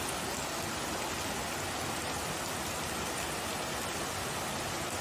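Steady rushing of a swollen, fast-flowing flood river.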